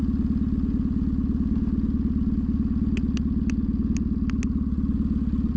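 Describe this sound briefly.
Triumph Thruxton parallel-twin motorcycle engine heard from the rider's seat, running steadily at a low even pitch for the first two-thirds.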